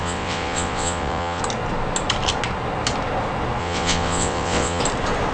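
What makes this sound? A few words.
computer keyboard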